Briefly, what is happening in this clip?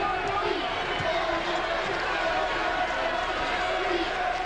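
Arena crowd noise during a basketball game, with a ball being dribbled on the hardwood court.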